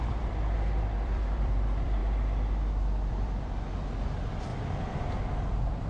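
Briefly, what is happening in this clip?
Street traffic.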